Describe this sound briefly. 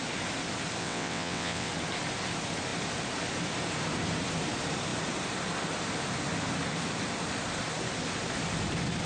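Torrential rain pouring down steadily, a dense even hiss.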